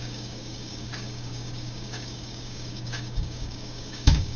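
Steady low electrical hum and hiss of a desk microphone, with a few faint clicks and one sharper click near the end, from a computer mouse being clicked.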